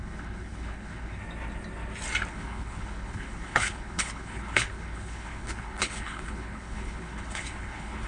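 A metal spoon stirring a moist flaked-milkfish and vegetable filling in a stainless steel bowl, with several short clinks and scrapes of the spoon against the bowl, the loudest near the end.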